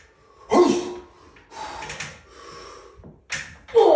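A man's strained grunt about a second in, then hard breathing, as he does a weighted pull-up near his limit; a sharp click sounds near the end.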